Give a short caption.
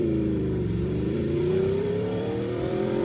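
2016 Aprilia RSV4 RR's V4 engine pulling away from low revs in first gear.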